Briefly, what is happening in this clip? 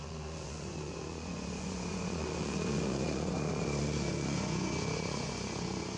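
A motor engine passing by.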